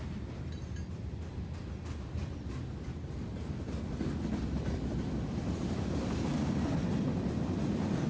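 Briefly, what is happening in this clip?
Freight train cars rolling past close by: a steady rumble of steel wheels on rail with clickety-clack from the wheels crossing rail joints, and sharp clicks scattered through.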